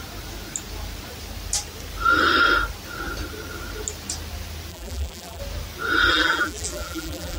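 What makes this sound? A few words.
breathing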